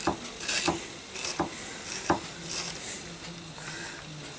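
Kitchen knife chopping onion on a wooden chopping board: irregular knocks of the blade through the onion into the wood, closer together at first and thinning out in the second half.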